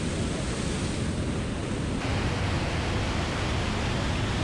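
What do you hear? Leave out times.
Loud, steady rush of whitewater: a steep creek pouring over a small waterfall into a pool.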